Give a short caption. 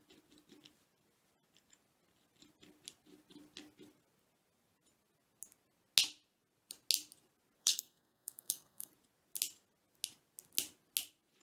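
A hand-turned aluminium screw nutcracker closing on a hazelnut. The threaded spindle and nut first give soft rattling clicks.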